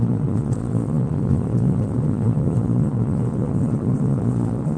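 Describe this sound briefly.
Steady engine and tyre road noise heard inside the cabin of a moving car, a constant low rumble.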